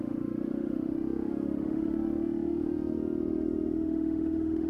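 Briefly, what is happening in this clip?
Single motorcycle engine running under way. Its note drops sharply and picks up again several times, as at gear changes or throttle lifts.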